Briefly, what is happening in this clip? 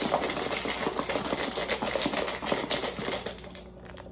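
A lidded glass mason jar shaken hard to mix a matcha latte.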